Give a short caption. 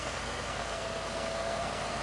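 Caterpillar motor grader's diesel engine running steadily under work as the grader spreads and levels gravel road base.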